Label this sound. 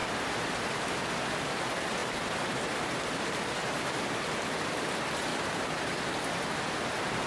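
rain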